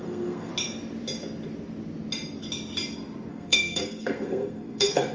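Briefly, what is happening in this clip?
Metal spoon clinking and scraping against a ceramic plate as banana slices are pushed off it, about ten sharp ringing clinks at irregular intervals.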